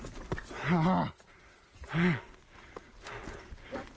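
Two short wordless voiced sounds, about a second and two seconds in, like a rider's grunts of effort. Under them runs the scattered clicking and rattling of a mountain bike rolling over a rocky trail.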